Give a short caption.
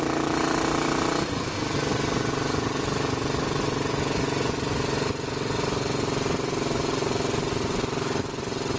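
Royal Enfield Bullet 500's single-cylinder four-stroke engine accelerating away under the rider: its pitch climbs in each gear with four upshifts.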